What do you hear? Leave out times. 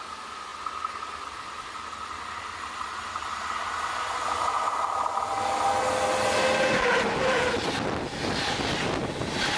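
A full-size electric train approaching on the main line and running directly overhead.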